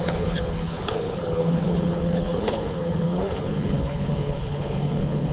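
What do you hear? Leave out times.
A boat's engine running steadily at low speed: a low, even hum that wavers slightly in pitch, with a few faint ticks over it.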